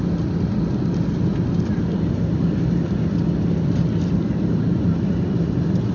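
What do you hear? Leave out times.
Steady cabin noise aboard an Airbus A330-300 airliner: an even engine and airflow rumble and hiss with a low steady hum.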